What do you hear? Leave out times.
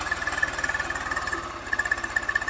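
Swaraj 735 FE tractor's three-cylinder diesel engine running under heavy load as it strains to pull a sand-laden trolley, rear wheels dug into sand and front end lifting.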